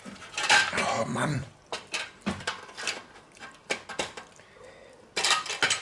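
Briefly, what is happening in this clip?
Metal tongs scraping and clinking against a stainless-steel roasting tray while a roast chicken is pulled apart.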